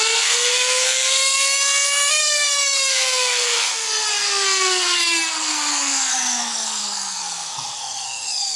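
Budget brushed-motor trim router running with a loud whine that climbs in pitch for about two and a half seconds as its speed is turned up from lowest to maximum, then falls steadily as the motor slows.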